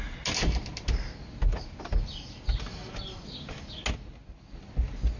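Dull thumps of a person jumping up and down on a wooden floor, heard from the crawlspace below, with a few sharp knocks from the floor framing. The floor is being bounced to test whether new 2x6 posts on concrete pier blocks have firmed up a soft, bouncy subfloor.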